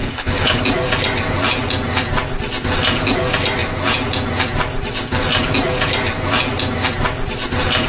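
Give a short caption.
Close-miked eating of noodles.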